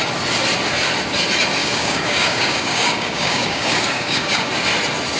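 Freight train of covered hopper cars rolling past: a steady noise of steel wheels on the rails with faint irregular clicks.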